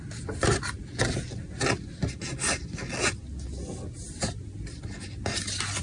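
Washi tape being torn and pressed onto a sheet of paper: a string of short, papery scratches and rustles about a second apart, with a longer rustle near the end.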